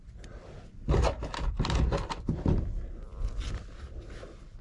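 A few dull thumps and rustling handling noises, bunched between about one and three seconds in.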